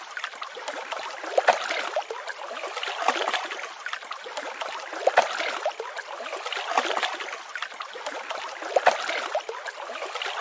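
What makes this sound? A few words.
lake waves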